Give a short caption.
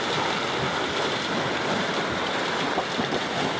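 Shallow river current rushing steadily over gravel.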